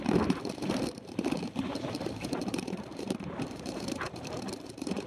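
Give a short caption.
Mountain bike ridden over a rough dirt road, heard from a camera on its handlebars.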